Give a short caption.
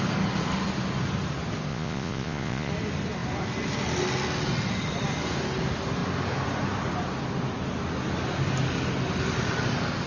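Steady low rumble of motor traffic with no speech over it.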